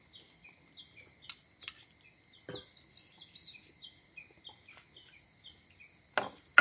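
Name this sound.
birds and insects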